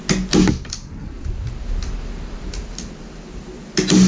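Hand staple gun firing staples through paracord into a wooden canoe seat frame: a sharp double clack about half a second in and another near the end, with faint ticks between.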